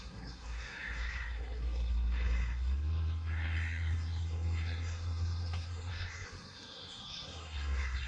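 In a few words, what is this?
bird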